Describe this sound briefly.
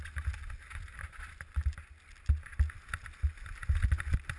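Mountain bike descending a rough dirt trail, heard through a camera on the rider's helmet: a constant stream of jolts and knocks from the bumps over a low rumble and a steady rushing noise.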